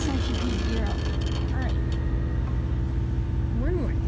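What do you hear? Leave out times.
Wheelchair moving over cobblestone paving: a steady hum and rattle.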